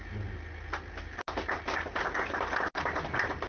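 A small audience clapping briefly: irregular, overlapping claps start about half a second in and fade out near the end.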